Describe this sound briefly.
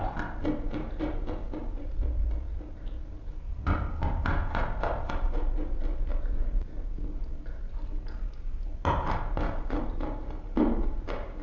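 A stick of dry pressed chalk being bitten and chewed close to the microphone: sharp, crisp crunching.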